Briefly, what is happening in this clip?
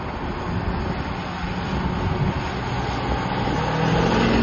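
Car driving on a wet road.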